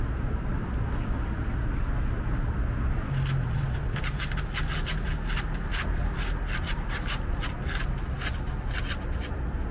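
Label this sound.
dog paws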